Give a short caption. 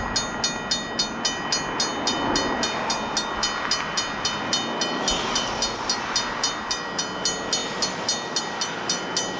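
Road traffic passing.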